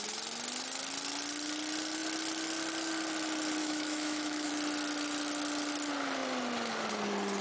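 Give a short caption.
Walk-behind lawn mower engine running while it picks up fallen leaves into its cloth catcher bag.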